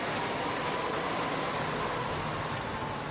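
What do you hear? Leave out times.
Street traffic passing: cars, a bus and motorcycles going by one after another.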